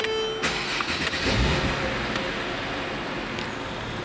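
A 2012 Mercedes-Benz E350's V6 engine is started. A short tone sounds near the start; the engine catches about one and a half seconds in, flares briefly, then settles into a steady idle.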